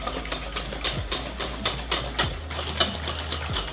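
Wire balloon whisk beating a thick egg yolk, sugar and cornflour paste in an enamelled metal bowl: a quick, even run of clicks and slaps as the wires strike the bowl's side, several a second.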